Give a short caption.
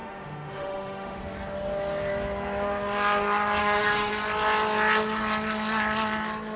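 Small-displacement racing sedan engine heard onboard under race load.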